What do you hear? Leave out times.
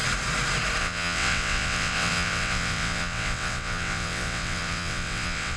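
2013 Kawasaki Ninja ZX-6R 636's inline-four engine running through an M4GP slip-on exhaust while riding at speed, under heavy wind rush.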